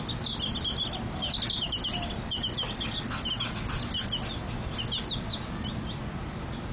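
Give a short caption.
A brood of baby chicks peeping continuously, many short high chirps overlapping, over steady low background noise.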